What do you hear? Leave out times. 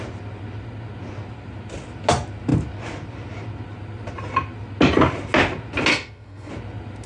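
Shop dust extractor running on after a track-saw cut.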